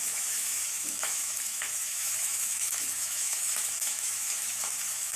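Chopped onions deep-frying in hot vegetable oil in a kadai over a high flame, browning into beresta (crisp fried onions): a steady sizzle with a few faint clicks.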